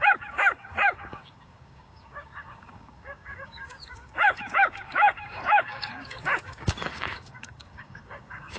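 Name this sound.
puppy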